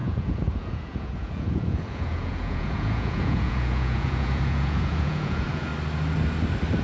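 Articulated city bus pulling away from a stop and driving off, its engine drone building up a couple of seconds in.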